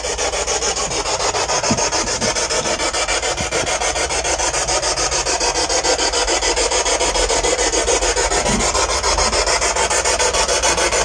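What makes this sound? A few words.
static noise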